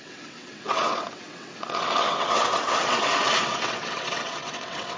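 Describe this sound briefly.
Model railway train running on the track: a small electric motor's steady whine with the rattle of wheels on rail.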